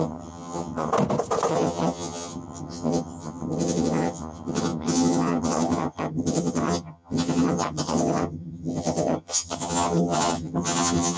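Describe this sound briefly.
Hand woodworking on a plywood box.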